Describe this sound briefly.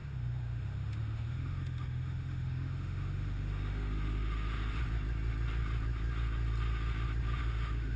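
Honda CBR1100XX Blackbird's inline-four engine at low road speed.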